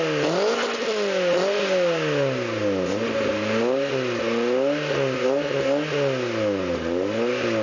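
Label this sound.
car engine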